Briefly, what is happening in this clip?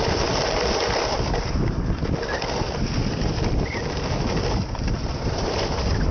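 Wind buffeting a GoPro's microphone as a skier moves downhill at speed, with the steady hiss and scrape of skis sliding on hard-packed snow.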